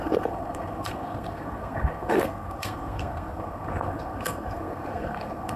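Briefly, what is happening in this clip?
Close-up chewing of a person eating rice and chicken curry by hand.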